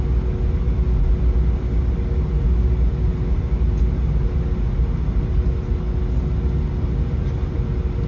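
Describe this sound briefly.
Inside the cabin of an Airbus A321-200 rolling slowly along the runway: a steady low rumble from the wheels and airframe, with the engines at idle adding a steady hum of two tones.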